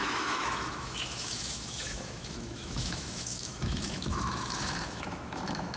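Liquid from a small glass bottle dripping and splashing, with a rushing splash about half a second in and a shorter one later.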